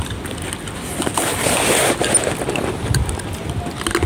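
Macaque chewing hard food kernels, with a few sharp crunches just after four seconds in and a soft rustling swell in the middle.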